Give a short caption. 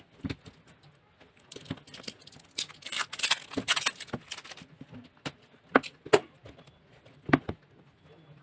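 Plastic seal being torn off a plastic tub of wall putty.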